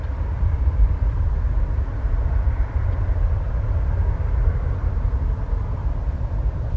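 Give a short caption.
Boeing 737 jet engines at takeoff power during the takeoff roll.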